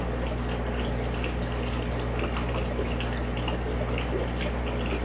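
Aquarium filter running: water trickling and dripping into the tank in many small irregular drips, over a steady low hum.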